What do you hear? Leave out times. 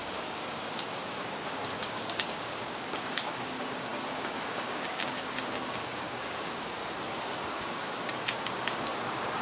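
Gray squirrel eating, its chewing heard as sparse sharp clicks in small irregular clusters over a steady hiss.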